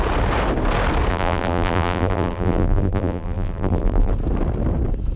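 Heavy wind buffeting on the microphone of a microlight trike landing, with its engine running underneath. The rush of wind thins out over the last couple of seconds as the aircraft slows.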